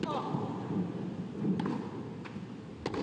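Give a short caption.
A long tennis rally.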